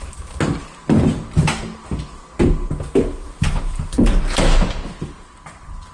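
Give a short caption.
Irregular knocks and thumps of an interior door being opened and handled, mixed with footsteps.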